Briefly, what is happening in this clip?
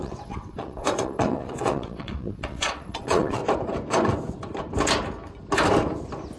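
Metal clanks, knocks and rattles from hooking up and readying a round baler: a steel hitch pin dropped through the tongue, panels and latches on the baler, and hydraulic hose couplers being handled.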